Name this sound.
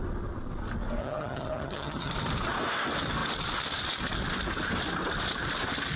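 car crash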